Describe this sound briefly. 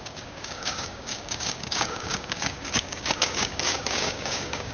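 Footsteps of a group of trail runners going past on a wet, muddy, leaf-covered forest path.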